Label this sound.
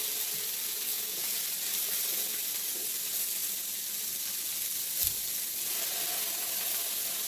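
frying meat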